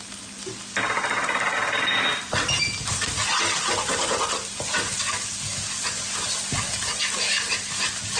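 Scrambled eggs, shrimp and vegetables sizzling in a hot wok. From about two and a half seconds in, a wooden spatula stirs and scrapes the food around the pan in quick, irregular strokes.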